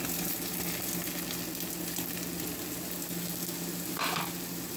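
Toasted bread frying with a steady sizzle in a stainless steel frying pan, over a low steady hum, with one short sharp knock about four seconds in.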